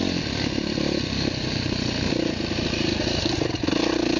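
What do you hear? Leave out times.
Dirt bike engine running close under the rider on a rocky trail, its note rising and falling with the throttle.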